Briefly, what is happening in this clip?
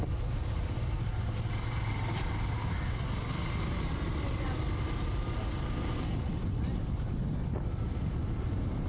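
Motorcycle running at low speed, a steady rumble mixed with wind buffeting on the mounted camera's microphone.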